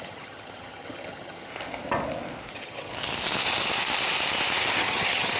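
Shredded-potato pancake batter frying in hot oil in a skillet. A faint sizzle is broken by a single metal clink about two seconds in. Just past the middle the sizzle jumps to a loud, steady hiss as a second spoonful of batter goes into the oil.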